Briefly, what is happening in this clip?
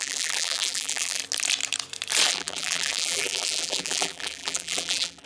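Foil wrapper of a baseball card pack being crumpled and crinkled in the hands.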